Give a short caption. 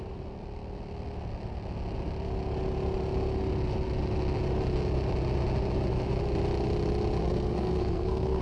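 Ducati Diavel V-twin engine and wind rush, heard from a camera mounted on the motorcycle while cruising.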